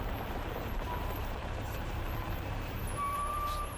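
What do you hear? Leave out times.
Tour bus engine and road noise as the bus drives along, a steady low rumble.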